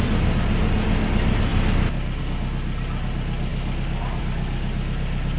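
A river cruise boat's engine running steadily with a low hum. About two seconds in, the sound drops abruptly to a quieter, steadier hum.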